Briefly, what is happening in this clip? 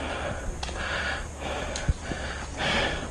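A hiker breathing hard and fast close to the microphone.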